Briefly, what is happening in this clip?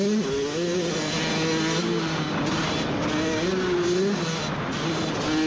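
Two-stroke Honda motocross bike's engine revving hard as it is ridden around a dirt track, the pitch climbing through each gear and dropping on shifts and when the throttle is rolled off, over and over.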